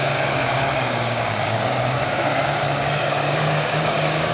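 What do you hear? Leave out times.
Diesel engine of a farm-stock pulling tractor running hard under load as it drags the weight-transfer sled.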